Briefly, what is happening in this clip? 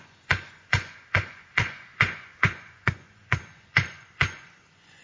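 Wood being chopped with a small axe.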